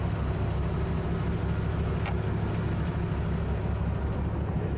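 Fishing boat's inboard engine running steadily: a low, even drone.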